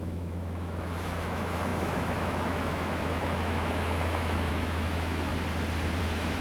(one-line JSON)
{"title": "達仁鄉南田村, Taitung County - Sound of the waves", "date": "2014-09-05 14:43:00", "description": "Sound of the waves, The weather is very hot\nZoom H2n MS +XY", "latitude": "22.26", "longitude": "120.89", "altitude": "5", "timezone": "Asia/Taipei"}